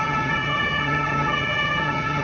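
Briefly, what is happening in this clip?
Two-tone siren of a Paris police MAN tow truck, alternating steadily between a high and a low note over traffic noise.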